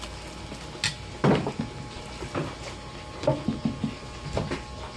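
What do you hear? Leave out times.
Metal spoon knocking and scraping against a bowl while eating.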